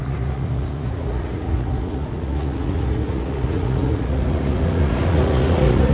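A motor vehicle's engine running, growing steadily louder as it approaches.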